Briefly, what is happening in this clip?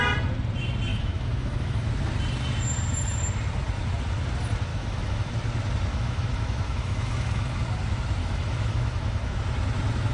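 Royal Enfield Himalayan 411cc single-cylinder motorcycle engine running at low speed in traffic, a steady low rumble.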